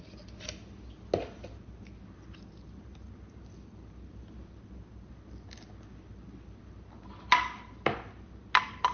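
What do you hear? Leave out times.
Small hard plastic toy containers being handled and opened.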